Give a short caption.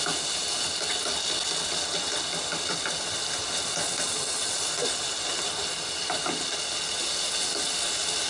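Beetroot and tomato fry-up sizzling in a frying pan as it stews, stirred with a wooden spatula that gives small, scattered scrapes and clicks against the pan.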